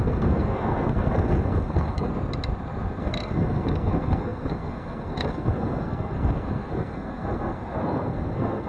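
Wind buffeting the microphone of a camera on a moving road bike, mixed with the rumble of the tyres on rough asphalt. A few faint, short ticks come through in the middle.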